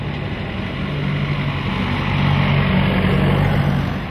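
Vintage tractor engine running steadily as the tractor drives past. It grows louder to a peak about three seconds in, then falls away near the end.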